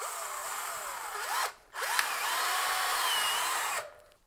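Cordless drill-driver driving a 3.9×30 mm Fermacell screw into a gypsum-fibre board. The motor runs in two goes with a short break near the middle, its whine rising and falling with the trigger, and stops about four seconds in.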